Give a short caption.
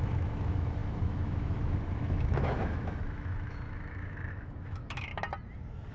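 Scooter run on a mega ramp: a loud, steady low rumble of wheels and wind on the microphone.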